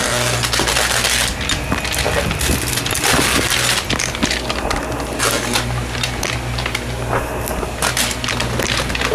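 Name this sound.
vacuum cleaner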